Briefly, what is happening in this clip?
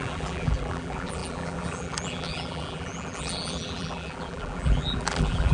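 Birds chirping a few short calls over quiet outdoor ambience.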